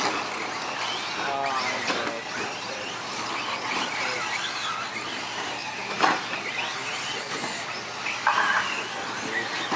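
Electric RC short-course trucks running on a dirt track, led by a Losi SCTe with a Castle MMP Pro speed controller and 3800kv brushless motor: motors whining and changing pitch with the throttle. There is a sharp knock about five and a half seconds in as the truck lands a jump.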